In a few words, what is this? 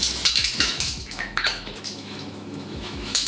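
spray bottle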